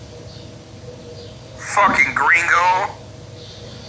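A person's voice speaking briefly, for about a second in the middle, over a phone or voice-chat line; otherwise faint background with a low steady hum.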